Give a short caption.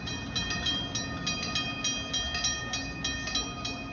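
Railroad grade-crossing bell ringing continuously with rapid, even strikes, the crossing's warning that a train is passing.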